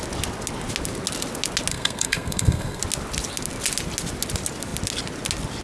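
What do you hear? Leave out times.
Small open fire of dry twigs and branches crackling, with irregular sharp pops and snaps.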